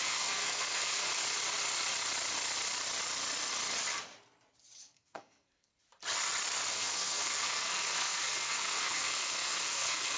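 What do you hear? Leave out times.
Cordless reciprocating saw running and cutting through a battery charger's copper-wound core.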